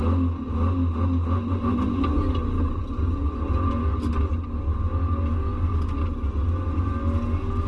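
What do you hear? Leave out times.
Subaru Impreza WRX STi Type-RA rally car heard from inside its cabin at full stage pace: the turbocharged flat-four engine revving up and falling back again and again as it is driven through the gears, over a heavy low drivetrain and road rumble. A single sharp knock sounds late on.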